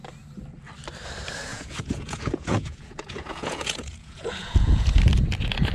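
Rustling and crinkling of plastic snack packaging as a Reese's peanut butter cup in its orange wrapper is pulled from a bag, with many small clicks and knocks of handling and a heavy low thump about four and a half seconds in.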